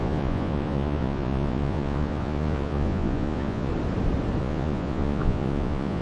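Steady rushing noise of wind buffeting the microphone over running creek water.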